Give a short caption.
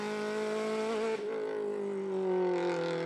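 Racing car engines accelerating hard uphill through bends, each revving up and dropping back on gear changes and lifts. The sound changes abruptly several times as one car gives way to the next.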